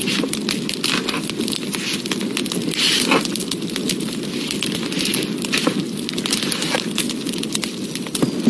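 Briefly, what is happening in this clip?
Irregular crackling and clicking, many small ticks with a few louder ones, over a steady low hiss.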